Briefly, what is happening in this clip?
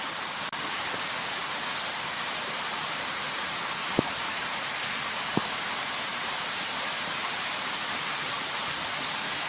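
Steady rushing of a small stream flowing, an even hiss of water.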